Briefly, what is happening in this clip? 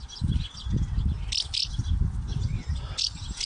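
House martins twittering.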